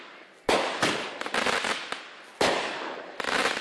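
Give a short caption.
Consumer aerial fireworks going off in quick succession.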